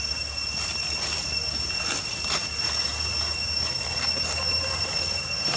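Steady, high-pitched drone of cicadas, holding the same pitch without a break, with a few faint clicks scattered through it.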